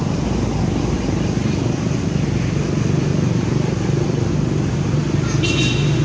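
Steady low rumble of a vehicle engine running, with a short high-pitched squeal about five and a half seconds in.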